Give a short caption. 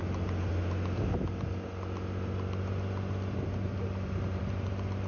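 Vehicle engine running steadily at low, even revs: a constant low hum.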